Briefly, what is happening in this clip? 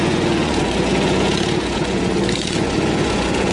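Engines of modified off-road riding lawn mowers running as they crawl over logs and rough trail, with wavering engine pitch.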